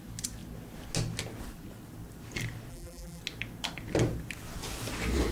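Light handling noises: a few small clicks and taps as a Lightning charging cable is plugged into an iPhone and the phone is moved about on a rubber work mat, with a soft knock about four seconds in, over a faint steady low hum.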